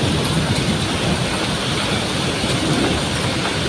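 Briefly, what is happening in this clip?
Heavy rain from a thunderstorm falling steadily, a dense even hiss with no let-up.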